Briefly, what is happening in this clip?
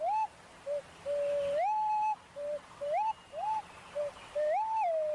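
Punai walik jawa (a pigeon) calling: clear whistled hoots that alternate short level notes with notes that slide upward.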